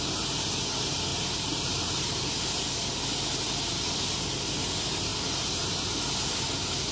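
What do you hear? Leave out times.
Engine of a self-propelled tracked round-bale wrapper running steadily as the machine turns a bale being wrapped in film: a low, even hum under a constant hiss.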